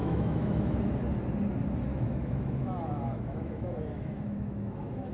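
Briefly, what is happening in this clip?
Electric locomotive standing at the platform with its equipment running: a loud, steady hum carrying a thin high whine.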